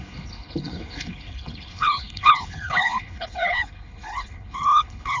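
Puppies whining in short, high cries that bend up and down in pitch, coming two or three a second from about one and a half seconds in. A sharp knock sounds right at the start, followed by some scuffling.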